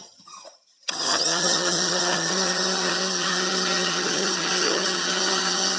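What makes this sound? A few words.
blender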